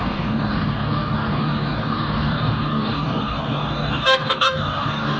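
Steady engine and road noise of a moving vehicle, broken about four seconds in by two short vehicle-horn toots in quick succession.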